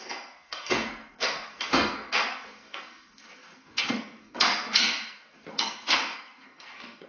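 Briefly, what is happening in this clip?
Steel frame of an adjustable weight bench clanking as its pull-lever pin is worked and the backrest is lowered notch by notch from upright to flat.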